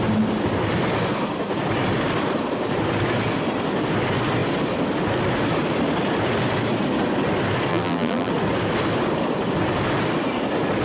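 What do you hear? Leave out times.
Freight train of tank cars, covered hoppers and boxcars rolling past close by: steady noise of steel wheels on the rails.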